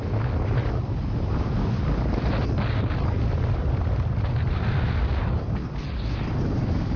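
Speedboat engine running under way, a loud steady low rumble, mixed with wind buffeting the microphone.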